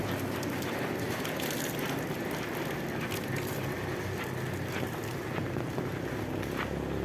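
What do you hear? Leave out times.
Steady heavy rain falling on a paved road, roofs and leaves.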